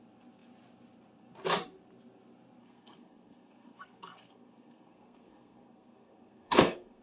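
GE over-the-range microwave door opened with a latch click about one and a half seconds in, then shut with a louder clunk near the end. A faint steady hum runs underneath.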